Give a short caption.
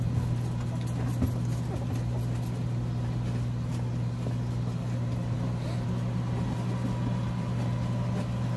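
Steady low hum of an electric fan running, with faint small sounds from a litter of puppies nursing at their mother.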